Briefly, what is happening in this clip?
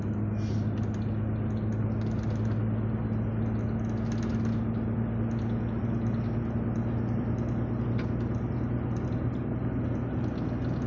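Car engine and tyre road noise heard from inside the cabin while driving at a steady speed, a constant low hum over an even rush.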